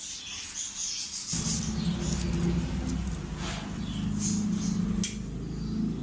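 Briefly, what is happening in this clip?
Hands squeezing and kneading a thick, moist cabbage-and-mushroom batter in a steel bowl: wet squelching and rubbing.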